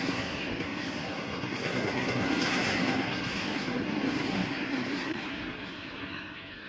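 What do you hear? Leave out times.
Double-stack container freight train rolling past on jointed track, wheels clattering over the rails.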